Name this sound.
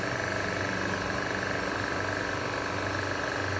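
wheel chock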